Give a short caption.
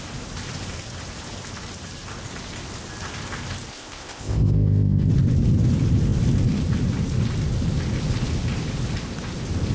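Steady rain falling on pavement.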